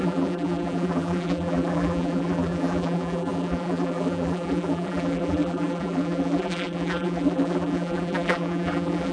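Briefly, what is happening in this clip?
JCB 3DX backhoe loader's diesel engine running steadily under load while the backhoe arm digs, with a steady hum and a few short knocks.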